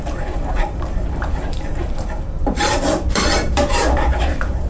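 Metal spoon stirring and scraping a thick salted-egg-yolk and evaporated-milk sauce around a stone-coated nonstick frying pan, with light scrapes and clicks throughout and a louder run of three scrapes about two and a half seconds in, as the salted yolk melts into the sauce.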